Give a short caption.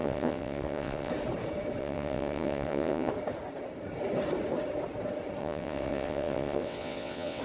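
SuperVia Série 500 electric multiple-unit train running at speed, heard from an open window: wheels clattering on the rails under a steady whine.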